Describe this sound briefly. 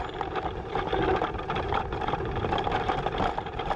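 Cargo bike rolling over a gravel track: steady tyre rumble and rattling of the frame and cargo box, with a steady mechanical hum underneath.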